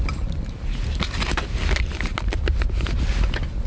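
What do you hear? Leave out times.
Wood campfire crackling with scattered sharp pops, over a steady low rumble, while a small black iron irori pot and its wire handle clink and a plastic packet crinkles as they are handled.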